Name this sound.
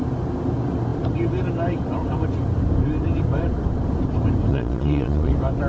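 car interior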